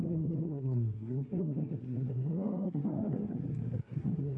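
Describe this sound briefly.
Indistinct voices of people talking nearby, with wind rumbling on the microphone.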